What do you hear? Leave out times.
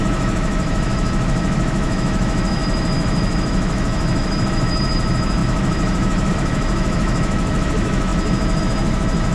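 Helicopter in flight: a steady, loud rotor and engine drone with a thin high whine over it, unchanging throughout.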